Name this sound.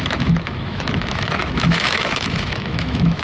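wind and rain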